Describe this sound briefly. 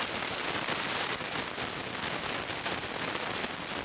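Steady rushing noise on the camcorder's microphone.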